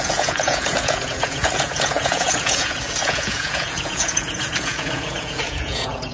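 Bicycle rolling fast over rough sand and grass: rapid mechanical ticking and rattling from the bike over a low rumble of tyre and wind noise, easing off slightly near the end.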